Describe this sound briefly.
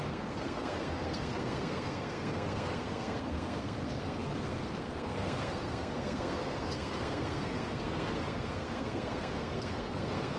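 Autorack freight cars rolling past on the rails: a steady rumble and rattle of wheels and car bodies, with scattered clanks and clicks.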